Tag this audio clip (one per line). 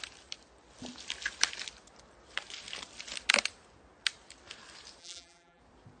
bark
bass
branch
cracking
fallen
leaves
stepping
tree
twig
wood